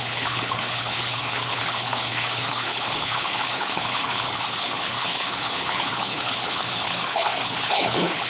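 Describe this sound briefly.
Chicken wings frying in hot oil in a pan: a steady sizzling hiss. A few knocks of kitchen utensils cut in.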